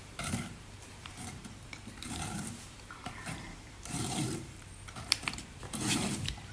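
Metal spoon scraping and pressing wet blended spelt pulp through a stainless steel mesh sieve, in repeated rubbing strokes, with several sharp clicks near the end.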